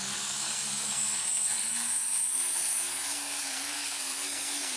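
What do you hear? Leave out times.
Super Stock diesel pulling truck running flat out under the load of the sled. A high turbo whistle climbs steadily over the engine.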